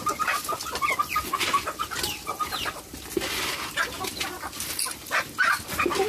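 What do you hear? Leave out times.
Feeding poultry calling: clucking and short, high peeping calls scattered throughout, with many short clicks, as ducks, ducklings and chicks peck at scattered feed.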